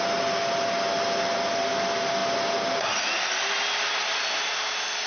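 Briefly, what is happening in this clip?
A shop vacuum runs as dust extraction.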